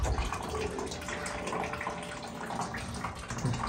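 Liquid whey trickling and dripping faintly from fresh cheese curd into a basin, with small splashes.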